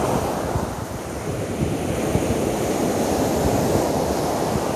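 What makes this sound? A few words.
ocean waves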